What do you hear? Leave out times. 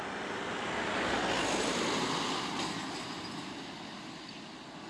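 Motor vehicles driving past on a road.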